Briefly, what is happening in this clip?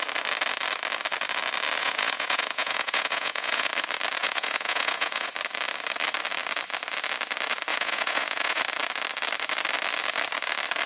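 A Monkey Mania MM-0804 Magic Wand handheld sparkler burning with a steady hiss and many small crackles from its bursting iron sparks.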